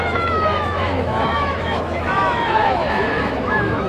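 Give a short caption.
Football stadium crowd chatter: many voices talking and calling out at once.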